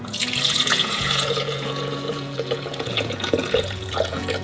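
Chile cooking water and softened guajillo chiles poured from a pot into a glass blender jar, the liquid splashing as it fills the jar. The pouring starts about a quarter second in.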